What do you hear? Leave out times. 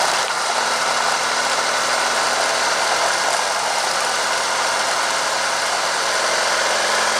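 BMW F800GS parallel-twin engine running at a steady cruising speed, mixed with a constant rush of tyres on loose gravel and wind.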